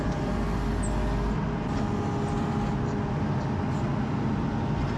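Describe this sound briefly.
ASV RT-40 compact track loader's diesel engine running steadily, heard from inside the cab while the bucket pushes and grades loose dirt.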